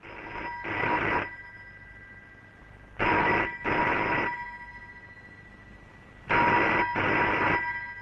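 Telephone bell ringing in a double-ring cadence: three pairs of rings, each pair about three seconds after the last.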